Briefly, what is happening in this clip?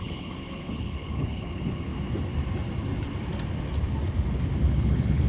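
Elizabeth line Class 345 electric train pulling out of the platform: a steady high whine from its traction equipment over a low rumble of wheels on rail that grows louder as the carriages pass.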